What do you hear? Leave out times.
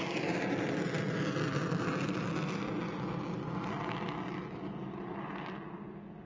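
Avro Vulcan bomber's four Rolls-Royce Olympus jet engines on a display pass: a loud jet rumble whose pitch falls as the aircraft goes over. It dips.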